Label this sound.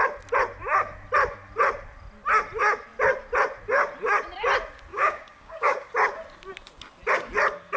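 dog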